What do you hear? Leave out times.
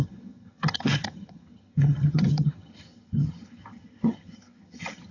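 Irregular clicking and tapping at a computer.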